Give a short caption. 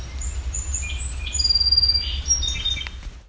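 Several songbirds chirping and whistling over a steady low rumble.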